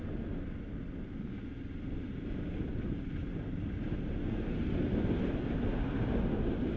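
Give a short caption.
Kawasaki KLE 500's parallel-twin engine running under way as the dual-sport motorcycle rides a loose, rocky gravel track, with wind noise on the microphone.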